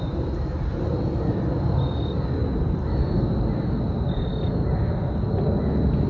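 Jet airliner flying overhead: a steady low engine rumble.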